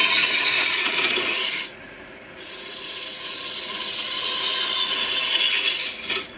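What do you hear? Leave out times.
Turning tool cutting a spinning wooden Indian club blank on a wood lathe: a hissing, rasping cut in bouts with short pauses, over the lathe's steady hum.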